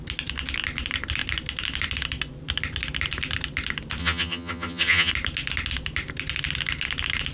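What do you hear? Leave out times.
Typing on a Windx65 mechanical keyboard with lubed and filmed Gateron CJ linear switches, a POM plate and full case and PCB foam.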